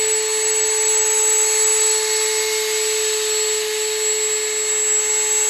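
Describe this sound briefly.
Bauer 20V cordless drill spinning a cone-shaped chamfering tool in the top edge of an engine cylinder bore, deburring it. The motor runs at one steady pitch over a hiss.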